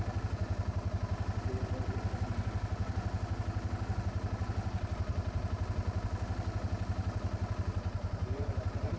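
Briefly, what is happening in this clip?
Vehicle engine idling steadily, a low even running throughout.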